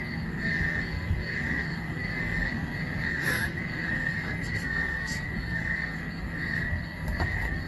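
Crickets chirping in a steady, even rhythm of about two chirps a second, cutting off suddenly near the end.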